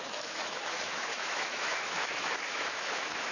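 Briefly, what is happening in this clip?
Studio audience applauding steadily in response to a joke.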